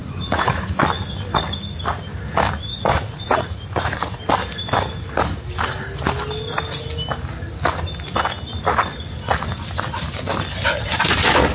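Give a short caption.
Footsteps crunching on a dry track of dirt and fallen eucalyptus leaves, at a steady walking pace.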